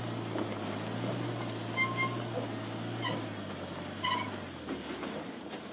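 Vehicle engine running at a steady low drone that drops lower about four and a half seconds in, with a few short high-pitched chirps over it.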